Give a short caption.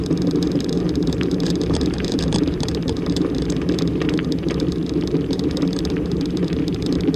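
Dog scooter rolling over a gravel forest track: a steady low rumble from the tyres with scattered small clicks and rattles.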